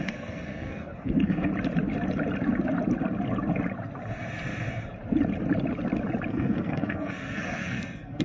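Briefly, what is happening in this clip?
Scuba diver breathing through an open-circuit regulator underwater: a short hissing inhale.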